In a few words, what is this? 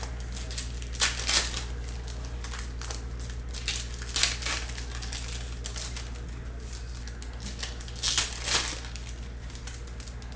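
foil wrapper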